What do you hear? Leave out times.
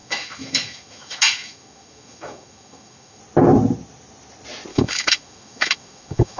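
Leather straps and a padded arm pad being shifted about on a plywood shield board.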